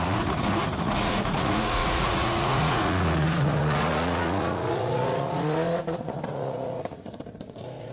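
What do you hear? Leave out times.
Rally car engines revving at the exhaust, first a Proton hatchback's and, after a cut, a Subaru Impreza's flat-four held at raised revs.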